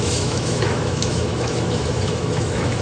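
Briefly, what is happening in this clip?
A spoon stirring thick chili in a pot.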